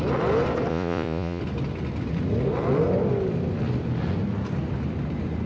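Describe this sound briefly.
Car engines running and accelerating in several surges.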